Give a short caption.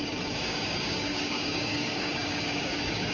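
Cast stretch film extrusion line running: a steady mechanical whir with a constant low hum and a high whine held through.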